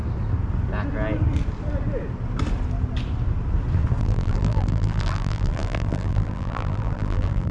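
Paintball game: distant shouting voices over a steady low rumble of wind on the microphone, with scattered sharp pops of paintball markers firing, a few around two and a half seconds in and more near the end.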